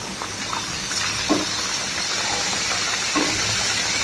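Oil faintly sizzling as somas deep-fry, with two brief louder pops about one and three seconds in.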